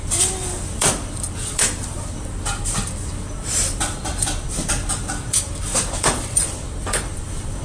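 Large knife scraping scales off a small fish held on a wooden block: scattered sharp clicks and short rasping scrapes, the two loudest clicks about a half and one and a half seconds in.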